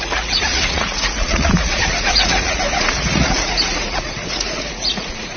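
Feral pigeons cooing a few times.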